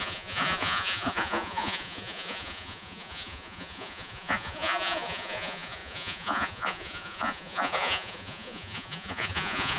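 Kitchen knife slicing pork roll on a plastic cutting board, the blade tapping the board with short sharp ticks every second or so. A high, evenly pulsing trill sounds in the background.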